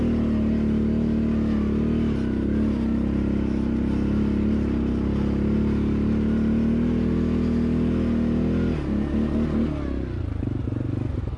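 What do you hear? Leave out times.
ATV engine held at high, steady revs under hard load.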